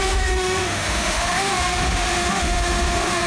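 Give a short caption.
Small quadcopter drone's propellers whining as it hovers and manoeuvres, the pitch wavering up and down as the motors adjust.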